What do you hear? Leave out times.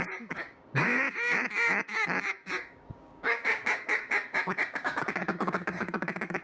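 Duck calls blown by mouth, imitating a hen mallard.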